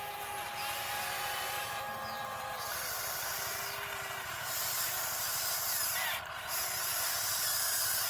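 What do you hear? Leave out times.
Huina 580 radio-controlled hydraulic excavator's electric hydraulic pump whining steadily over a dense mechanical hiss. Its tone steps and slides in pitch as the boom, arm and bucket are worked.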